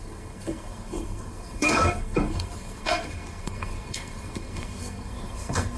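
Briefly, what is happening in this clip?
Wooden spatula knocking and scraping against metal cookware while a wet prawn-and-rice mix is stirred in a cooking pot.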